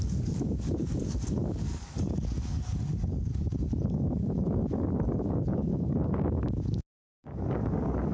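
Heavy low rumbling of wind buffeting an action camera's microphone outdoors, with irregular knocks and scuffs from the camera being handled. The sound drops out for a moment near the end at an edit.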